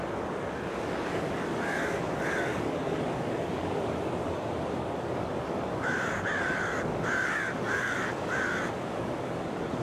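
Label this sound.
ocean surf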